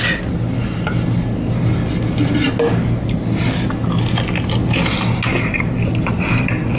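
A person biting into and chewing a chicken tender, with a few sharp clicks of a plate being handled.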